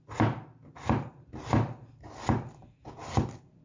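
Stainless steel cleaver slicing through a raw potato, its edge striking a plastic cutting board five times at an even pace, about one cut every three quarters of a second.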